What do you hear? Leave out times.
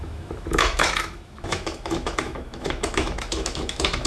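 Wooden blocks and a plywood board being handled and moved on a plywood jig and workbench: irregular taps, knocks, clicks and scraping, with no tool motor running.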